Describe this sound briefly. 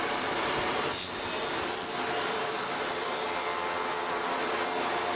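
Table saw starting up and running with a single blade, cutting a shallow groove for a drawer bottom along a plywood drawer part fed against the fence.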